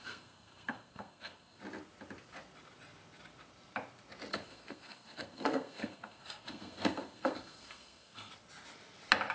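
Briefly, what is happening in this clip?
Hand gouge scraping out the hollow of a wooden spoon bowl, a run of short, irregular scraping strokes on the wood.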